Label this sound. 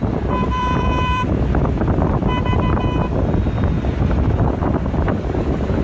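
vehicle horn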